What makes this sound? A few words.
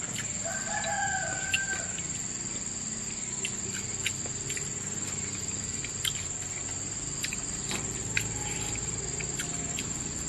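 rooster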